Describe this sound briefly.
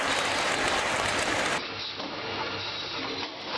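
Powder filling and packaging machinery running, a dense mechanical clatter and hum.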